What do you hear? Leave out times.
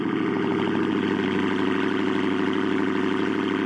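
2019 Dodge Charger Hellcat's supercharged 6.2-litre HEMI V8 on a cold start.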